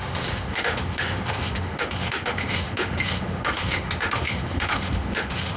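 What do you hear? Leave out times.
Metal rescue gear clinking and clanking as it is handled.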